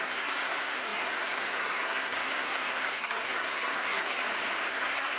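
Broth with lemongrass boiling in a non-stick pan: a loud, steady hiss.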